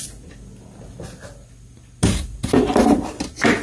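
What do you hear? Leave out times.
Paper packing crinkling and rustling in irregular bursts, with some tearing and small knocks, as a toy footlocker is unpacked from its box.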